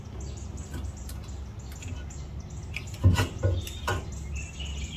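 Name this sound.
brake caliper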